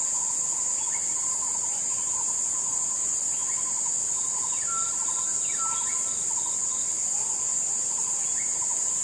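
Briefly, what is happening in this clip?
Steady high-pitched insect chorus of tropical forest with scattered bird calls.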